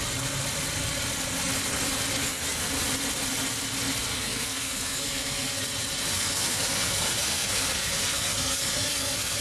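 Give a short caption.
15-inch gauge miniature railway train running: a steady rumble and hiss that gets gradually louder.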